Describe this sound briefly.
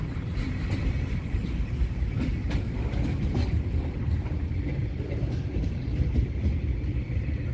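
Freight train's container and flat wagons rolling past: a steady, loud low rumble of steel wheels on rail, with occasional sharp clicks.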